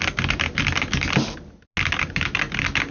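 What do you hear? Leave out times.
Typing on an MW65 (Cheap 68) gasket-mount custom mechanical keyboard in a clear acrylic case.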